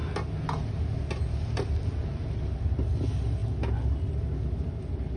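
A metal ladle clinks against a wok about four times, then a metal pot lid clanks once as it is set on, over a steady low rumble.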